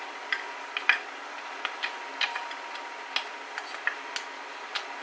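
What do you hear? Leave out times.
Wooden spoon clicking and knocking against a glass bowl as pieces of dark chocolate are stirred while they melt over hot water.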